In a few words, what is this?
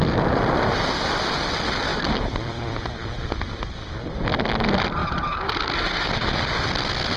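wind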